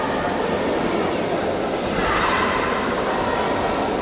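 Gymnasium hubbub of crowd chatter, with one short shout from several children a little over two seconds in: a kihap (kiai) yelled by the team during a taekwondo poomsae.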